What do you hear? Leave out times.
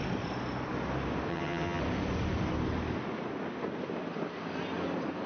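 A stream of cars passing close by one after another. Their engines rise in pitch as they accelerate, again and again, over constant tyre and engine noise.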